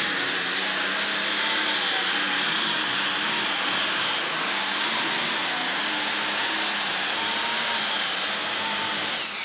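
Super stock pulling tractor's turbocharged diesel engine running flat out under load while dragging the sled, with a steady high whine over the engine. About nine and a half seconds in, the pitch falls and the engine winds down as the pull ends.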